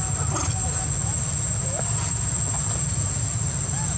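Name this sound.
macaque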